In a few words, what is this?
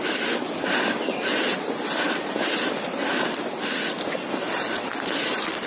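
footsteps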